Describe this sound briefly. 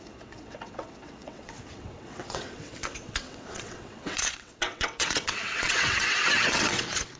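Steel lug nuts clinking in light, scattered clicks as they are threaded by hand onto the wheel studs.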